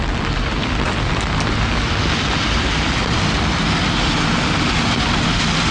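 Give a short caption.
Steady rain on a city street, with vehicles passing on the wet road.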